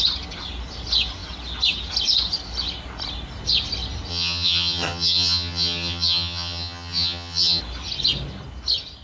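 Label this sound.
bird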